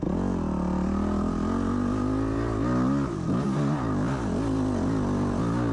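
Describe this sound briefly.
Yamaha WR250F 250 cc single-cylinder four-stroke dirt bike engine being ridden.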